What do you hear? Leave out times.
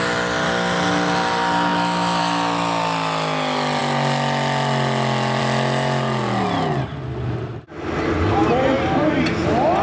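Modified pulling tractors running at full load down a pull track. First a Massey-Harris 44 whose engine note falls as it loads down.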